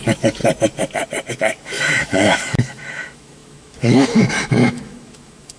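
A man's wordless vocal noises: a fast run of short pulsed cries for about two seconds, a brief cry, then two longer wavering cries about four seconds in.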